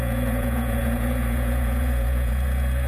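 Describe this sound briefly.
SuperTigre nitro glow engine of an R/C airboat starting: a few sputters.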